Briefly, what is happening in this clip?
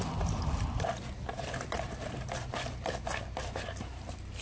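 Red grapefruit halves twisted and pressed on a clear plastic hand citrus juicer.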